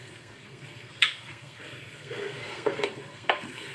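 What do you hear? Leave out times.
Water sloshing and splashing in a plastic container as a hand rinses hermit crabs in it, with a few sharp knocks against the plastic.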